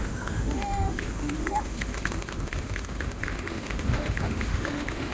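Sparse, scattered hand clapping from a small outdoor audience, with brief snatches of people's voices and a steady high hiss underneath.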